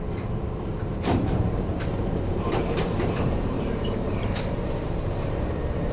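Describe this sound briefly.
Nose Electric Railway 1700 series commuter train arriving at its terminus, heard from inside: a steady hum of the train's running gear and equipment.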